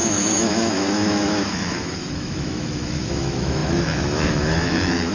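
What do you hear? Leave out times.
Motocross bike engines at a race start, heard from the rider's helmet.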